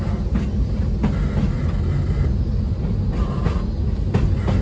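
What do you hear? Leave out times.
Oigawa Railway Ikawa Line train running down the Abt rack incline, heard from on board.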